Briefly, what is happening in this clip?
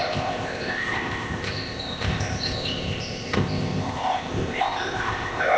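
A basketball dribbled on a hardwood gym floor, with sneakers squeaking as players run, under shouting voices that echo in a large gym.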